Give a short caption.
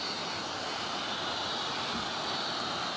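Steady rush of flowing water from the falls' creek.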